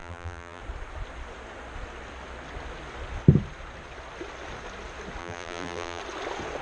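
Kayak moving down a river: steady rushing and lapping of water along the hull, with splashes from paddle strokes that swell toward the end. A single sharp knock about halfway through, likely the paddle striking the kayak.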